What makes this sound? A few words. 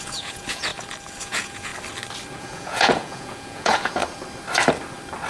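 knife chopping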